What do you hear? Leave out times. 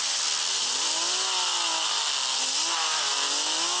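Compressed-air blow gun hissing loudly as it spins a plastic fidget spinner held in a vise, with the spinner's whirring tone rising and falling under the blast.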